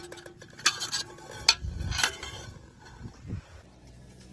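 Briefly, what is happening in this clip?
Metal camping pots knocking, clinking and scraping against each other and against the metal hooks of a hanging rack as they are hung up: several bursts of clatter and rubbing, one knock ringing briefly.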